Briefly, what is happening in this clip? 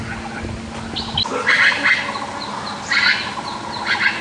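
Taiwan Blue Magpie calling.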